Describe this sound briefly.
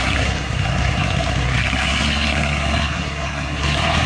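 Tractor's diesel engine working hard as it pulls a trolley along a muddy track, revving up and easing off.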